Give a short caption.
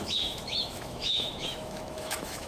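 Birds chirping.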